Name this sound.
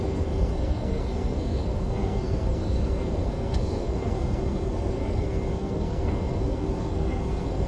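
train doors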